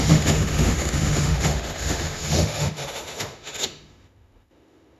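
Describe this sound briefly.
Utility knife slicing along the bottom edges of a corrugated cardboard box.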